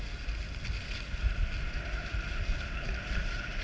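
Steady hiss of a dog sled gliding over packed snow behind a running dog team, with wind rumbling on the microphone.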